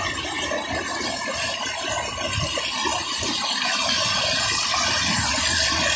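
Floodwater rushing and churning as it pours over a road, a steady wash of noise that grows a little louder toward the end.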